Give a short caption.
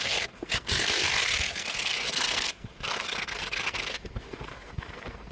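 A detailing brush scrubbing a leather car seat.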